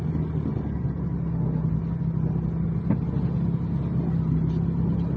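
Car engine and road noise heard from inside the cabin, a steady low hum as the car moves at low speed. There is one brief click about three seconds in.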